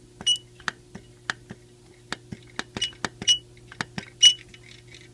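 Push-button keys of a 1975 Texas Instruments TI-1250 calculator, faceplate removed, pressed over and over: a quick, uneven run of small plastic clicks, some with a brief high squeak.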